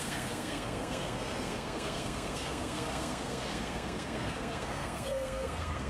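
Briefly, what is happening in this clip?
Diesel engines of heavy container trucks running as they pull through a junction.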